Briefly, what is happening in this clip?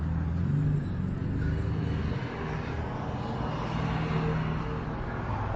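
Street traffic: a car engine running with a steady low hum over road noise.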